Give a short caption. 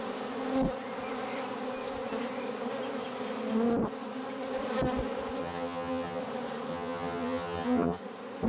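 Honeybees buzzing in a dense cloud at a hive entrance: a steady hum with several brief, louder buzzes.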